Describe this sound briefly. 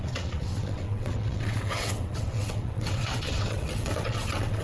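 A sheet of paper being folded and creased by hand.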